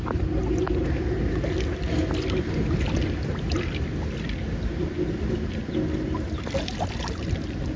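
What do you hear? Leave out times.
Shallow ditch water sloshing and splashing as an open mussel shell full of beads is dipped and rinsed by hand, with many small clicks and drips over a low rumble.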